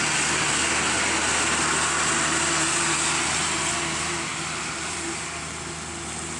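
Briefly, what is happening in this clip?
Diesel engine of a heavily loaded Ashok Leyland lorry running at low speed through a hairpin bend.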